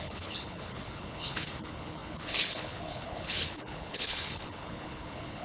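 Rabbit digging in loose sandy soil: five short, scratchy scrapes of sand being pawed and flung, about a second apart.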